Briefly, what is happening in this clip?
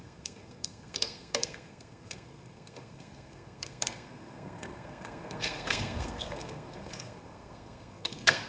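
Irregular light clicks and taps of hand tools and metal parts being handled in an engine bay, with soft rustling of movement.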